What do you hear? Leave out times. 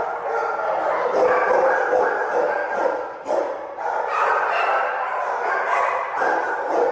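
Many kennelled shelter dogs barking at once, a continuous overlapping din in a hard-walled kennel room.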